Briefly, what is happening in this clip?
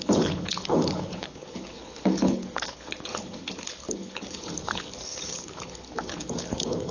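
Close-miked wet eating sounds from several people: many short, sticky clicks and smacks of lips and chewing, with fingers squishing through curry and food on metal plates.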